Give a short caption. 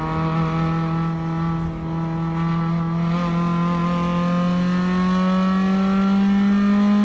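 Race car engine heard from inside the car, running hard under load with its note climbing slowly as the car gathers speed.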